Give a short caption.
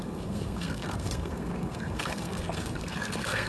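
Seawater trickling and splashing off a hauled-up wire-mesh fish trap, with scattered short splashes and light knocks over a steady low background rush.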